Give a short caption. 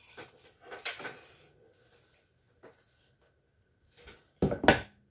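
Handling sounds of a hair straightener.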